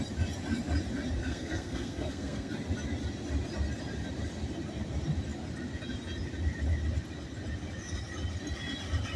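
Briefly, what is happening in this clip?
Freight cars rolling past at a level crossing: a steady rumble of steel wheels on rail that swells and fades as cars go by, with faint high wheel squeals now and then.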